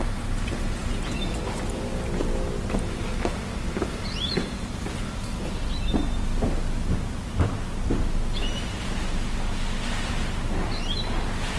Taxiarchon, Corfu, Greece - Taxiarchon Square - Πλατεία Ταξιαρχών
Birds tweeting. Cars passing by. Even though there is not any street nearby, the engine sound levels are high.